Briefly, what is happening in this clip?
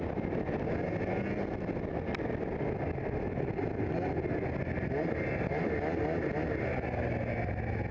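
Ski-Doo snowmobile engine running under way, its pitch rising and falling repeatedly as the throttle is worked.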